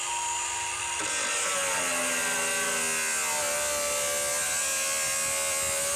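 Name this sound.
angle grinder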